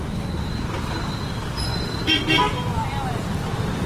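Steady road traffic noise from a busy street, with a short bit of voice a little past the middle.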